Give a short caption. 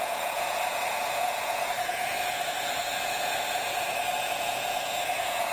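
Heat gun running steadily, blowing hot air onto a model glow engine's aluminium crankcase to warm it so the cylinder can be taken off.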